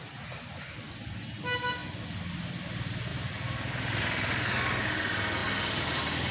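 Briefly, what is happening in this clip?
Street traffic.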